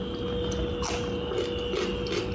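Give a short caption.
A person eating with her fingers: soft wet sounds of fingers in a bowl of curry.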